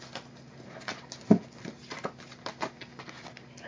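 Tarot cards being picked up and handled by hand: faint scattered clicks and slides of card stock, with one duller knock about one and a half seconds in.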